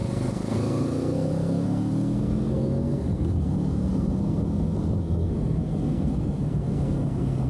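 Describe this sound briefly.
Kawasaki Z650's parallel-twin engine running under way on the road, mostly at a steady pitch.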